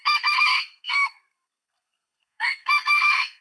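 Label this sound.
rooster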